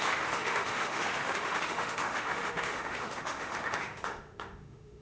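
Audience applause, dense clapping that fades out about four seconds in, followed by a single short knock.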